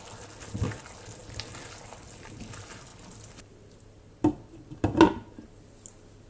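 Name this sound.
frying food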